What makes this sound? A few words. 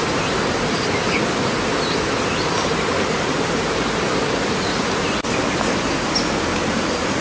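insects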